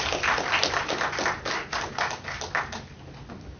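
Light, scattered applause from a small audience, dying away about two and a half seconds in.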